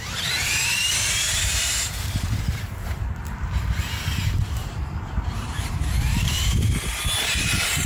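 Tamiya M02L radio-controlled car's electric motor and gears whining, the pitch rising and falling as the car speeds up and slows, once near the start and again near the end. Under it a low uneven rumble comes and goes, loudest about six and a half seconds in.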